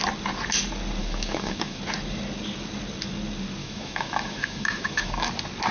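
Small plastic clicks and taps as the painted plastic body of a toy RC buggy is handled and pressed into place on its chassis: scattered single clicks, the loudest about a second in, then a quick run of them near the end.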